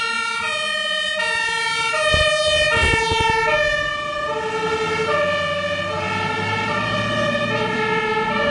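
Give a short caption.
German fire engines' two-tone sirens (Martinshorn) sounding under emergency signal, with more than one siren alternating high and low tones out of step with each other. Truck engine and tyre noise swells over the sirens as a vehicle passes close.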